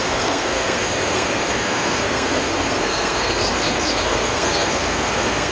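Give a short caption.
Steady outdoor background hiss.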